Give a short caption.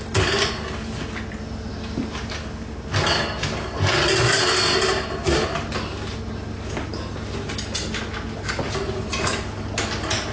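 Scattered clicks, knocks and short scrapes and rattles of a metal cart frame and its parts being handled and fitted together during assembly.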